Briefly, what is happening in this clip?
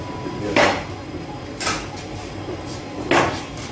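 Sharp knocks and clatter from a baker's long metal bread peel being handled at a Sangak bread oven.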